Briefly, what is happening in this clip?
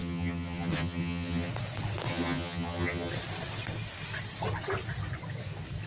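Floodwater splashing and dripping as a small boat is pushed along with a wooden pole.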